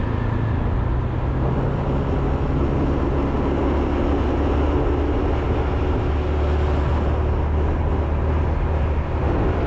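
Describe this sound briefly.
Motorbike engine running while riding, with wind and road noise.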